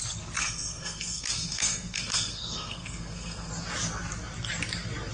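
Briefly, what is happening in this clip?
Dry coconut husk fibres and leaf litter crackling as a baby macaque handles and picks at the husk: irregular small clicks and crackles.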